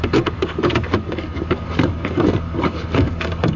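Hard plastic clicking and knocking as the cabin air filter access cover is pushed and snapped back into its housing behind a Toyota Tacoma's glovebox: a quick, irregular series of sharp snaps. A steady low hum runs underneath.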